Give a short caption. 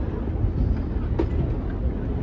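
Tourist-train carriage running along the track, heard from its open doorway.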